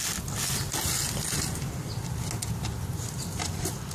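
Rustling and scraping against a cardboard box as a hand reaches around inside it: a louder rustle at the start, then scattered brief scratches and taps.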